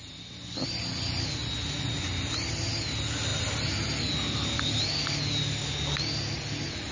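Small electric motors of a toy mini RC helicopter spinning its rotors up about a second in, then running with a high whine that rises and falls repeatedly.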